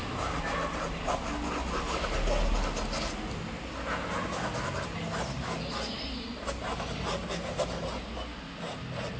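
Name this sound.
paintbrush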